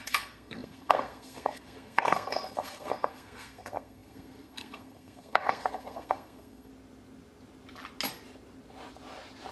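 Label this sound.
vegetable peeler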